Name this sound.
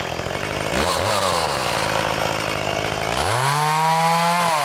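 chainsaw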